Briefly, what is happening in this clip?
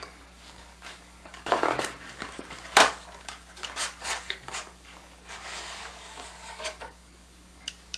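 Hands unboxing a boxed toy: a hobby knife cutting along a cardboard box, cardboard and a packing tray being handled with sharp taps and clicks, plastic wrapping crinkling, and a paper manual rustling as it is unfolded.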